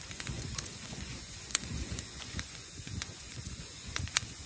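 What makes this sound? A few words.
campfire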